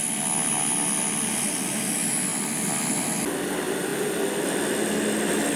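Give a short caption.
Helio Courier's engine and propeller running at taxi power as the plane taxis.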